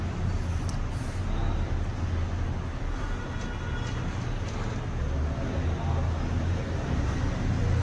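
Steady low background hum under a faint rustle of a cardboard phone box and its outer sleeve being handled and slid apart.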